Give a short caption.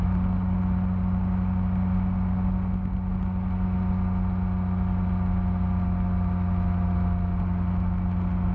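BMW K1600 motorcycle's inline-six engine running at a steady cruise, heard from a camera mounted on the bike. It gives a steady low drone whose pitch barely changes.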